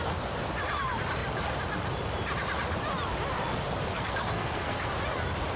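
Birds calling in short bursts of harsh, pitched calls every second or two, over a steady low background noise.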